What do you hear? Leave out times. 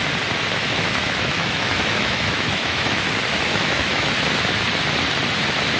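Muddy flash-flood water rushing through a forest stream at a waterfall.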